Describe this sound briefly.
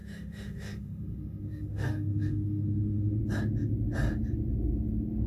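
A person's sneeze buildup.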